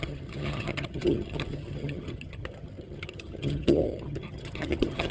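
Knocks, clicks and splashes of a salmon net being hand-picked over the side of a skiff, sockeye being worked out of the mesh, over a steady low rumble. Everything is muffled by the camera's waterproof case.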